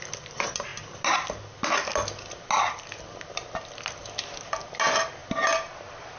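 A metal ladle scraping turnip masala off a pan into a pressure cooker of cooked kidney beans and starting to stir it in, with scattered sharp knocks and scrapes of metal on metal, the loudest about five seconds in.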